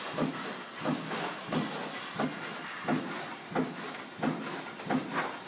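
Industrial film-processing machine running its cycle: a steady mechanical running sound with a sharp knock repeating about one and a half times a second, each followed by a lighter click.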